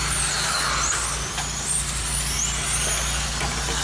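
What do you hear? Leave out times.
Electric motors of radio-controlled touring cars whining as the cars lap the track, the high-pitched whine rising and falling as they accelerate and brake through the corners.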